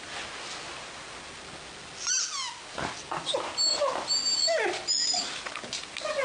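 A Gerberian shepsky (German shepherd–husky cross) puppy whimpering and yelping in short falling cries, starting about one and a half seconds in. Mixed in is the high squeak of the rubber squeaky toy bone it is biting.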